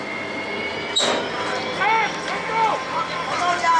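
Short shouts from players and sideline voices as a football play gets under way, with a sharp, high, brief cry about a second in. Under them runs a low steady hum from a diesel locomotive near the field.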